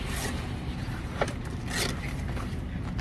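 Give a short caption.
Canvas fabric rustling and flapping, with zip and buckle noises and a few sharp clicks, as a Bundutec Bundusuite shower-and-annex tent is unpacked from under a rooftop tent and its walls drop open. A steady low rumble runs behind it.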